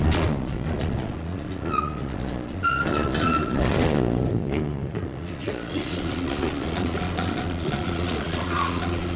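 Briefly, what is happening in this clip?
A Caterpillar 345C excavator's diesel engine runs steadily under load while its demolition grapple drops and shifts scrap metal into a steel container. Repeated metal clanks and scraping come with short, high metal squeals.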